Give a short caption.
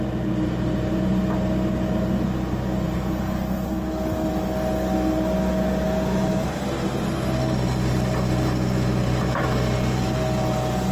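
Komatsu PC200LC hydraulic excavator's diesel engine running steadily under load while it digs and swings soil, with a constant pitched hum. A few sharp knocks break in.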